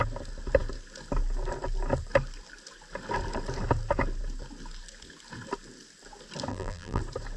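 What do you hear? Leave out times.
Underwater sound picked up by a submerged camera.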